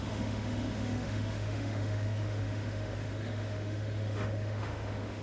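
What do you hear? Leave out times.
Heavy diesel cargo truck engines pulling up a hill grade, a deep steady drone.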